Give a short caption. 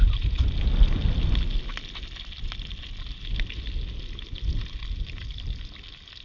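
Whole grunt deep-frying in hot canola oil in a frying pan, a steady loud sizzle from oil hot enough to fry hard.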